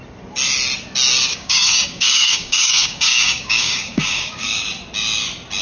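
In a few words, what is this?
parrot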